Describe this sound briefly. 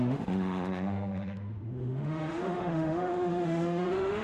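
Rally2 rally cars with turbocharged four-cylinder engines driven flat out on gravel. The engine note climbs and drops over and over through gear changes and lifts, with a few brief drops in level.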